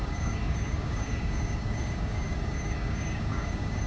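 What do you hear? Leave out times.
Steady low rumble of a parked airliner and ground equipment at the gate, with a constant high-pitched whine running over it, heard muffled through the terminal window glass.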